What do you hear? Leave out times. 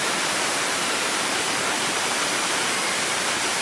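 F-35B jet engine whining down after a vertical landing, its whistle falling steadily in pitch.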